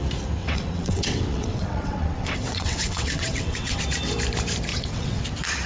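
Clear glue slime being poked and pressed with fingers in a plastic tub, giving sharp sticky clicks and pops every second or two; the slime is still a little sticky.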